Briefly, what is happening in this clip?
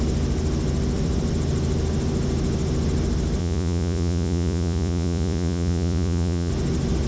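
Helicopter in flight, its engine and rotors running with a steady, unchanging drone made up of several low hum tones over a broad rush of noise.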